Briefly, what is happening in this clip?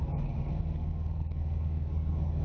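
Piper PA-34 Seneca's twin piston engines and propellers droning steadily in flight, heard from inside the cockpit.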